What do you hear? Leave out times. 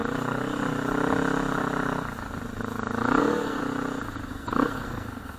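Quad ATV engine running under throttle while being ridden over sand, its revs rising and falling.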